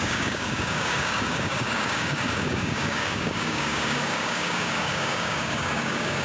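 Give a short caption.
Diesel engine of a tracked combine harvester running steadily as it crawls along the roadside.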